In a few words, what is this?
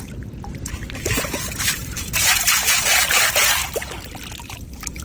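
draining water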